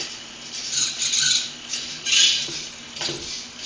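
Hobby servo motors of a homemade wooden robot arm driving in several short, raspy bursts of gear buzz as the arm swings down. The loudest burst comes about two and a half seconds in.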